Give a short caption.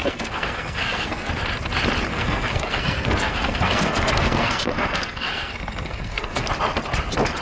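Electric mountain bike descending a rough, rocky trail at race speed: a constant clatter of knocks and rattles from the tyres, chain and frame striking over rocks, over a steady low rumble.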